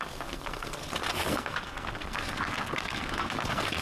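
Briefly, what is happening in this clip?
Car tyre creeping slowly over gritty asphalt and onto a sequinned cushion, with a dense, irregular crackle of grit crunching under the tread.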